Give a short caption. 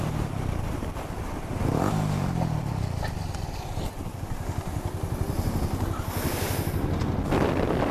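Sport motorcycle engine heard from the rider's seat while riding.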